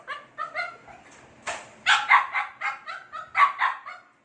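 Chow chow puppy yipping and whining in quick runs of short, high-pitched calls while it tries to climb out of its wire crate.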